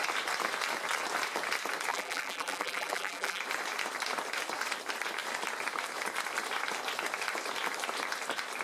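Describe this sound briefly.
Theatre audience applauding: the dense, steady clapping of many hands.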